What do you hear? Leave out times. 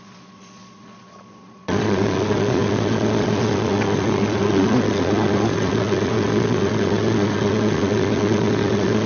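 TIG welding arc from a Miller Syncrowave 300, kept tight for a fusion weld on the edge of thin stainless sheet.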